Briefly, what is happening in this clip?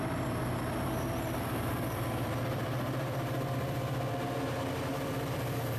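Diesel commuter train going by and pulling away, its EMD F40PH diesel-electric locomotive at the rear working under power with a steady, loud engine drone over the rumble of the cars.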